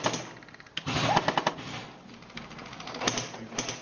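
Airsoft guns firing several short bursts of rapid shots.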